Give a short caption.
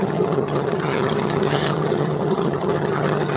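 Portable drum concrete mixer running with a steady hum as it turns a dry batch of sand and cement. A few faint shovel scrapes sound over it.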